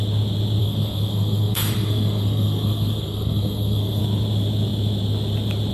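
A steady low hum, with one sharp plastic click about one and a half seconds in as a clip of the Nokia Lumia 625's plastic back frame snaps free while it is pried open by hand.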